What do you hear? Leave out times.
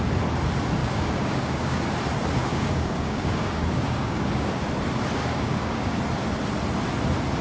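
Steady rush of sea and wind from a ship under way: water moving past the hull and wind blowing on the microphone.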